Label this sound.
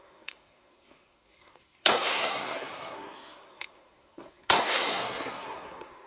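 pistol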